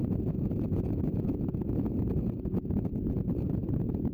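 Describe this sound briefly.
Motorcycle riding at road speed: the engine's steady drone mixed with heavy wind rumble on the microphone, loud and rough.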